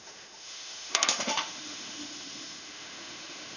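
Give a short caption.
Dishes and utensils clinking in a few separate knocks.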